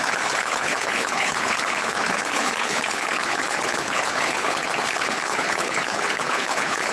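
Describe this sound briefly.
A large crowd applauding, a dense steady clapping that holds at the same level throughout.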